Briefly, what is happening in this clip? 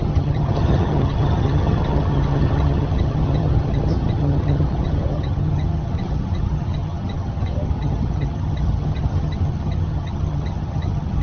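Semi-truck's diesel engine running with a steady low hum, heard inside the cab.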